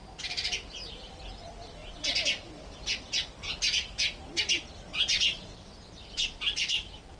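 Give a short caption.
House sparrows chirping.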